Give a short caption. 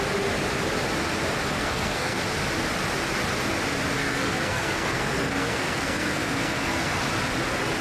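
Steady rushing of the Rain Vortex, a tall indoor waterfall falling through an opening in a glass dome, with faint voices of people nearby.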